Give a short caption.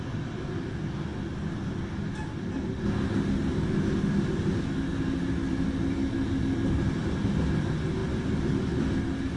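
Passenger train running along the track, heard from the back door of a carriage.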